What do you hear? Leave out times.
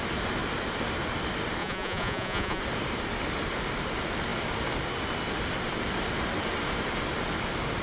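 Polaris seaplane in flight, heard from its onboard camera: a loud, unchanging rush of wind and propeller noise, with a faint steady engine hum underneath.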